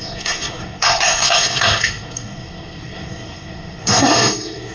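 Metal kitchenware clattering: a quick run of sharp clinks about a second in, then a louder clatter about four seconds in as a charred leaf-wrapped fish parcel is set down on a steel plate, which rings briefly.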